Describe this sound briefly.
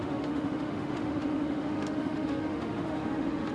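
Road noise inside a Chevrolet pickup's cab at highway speed.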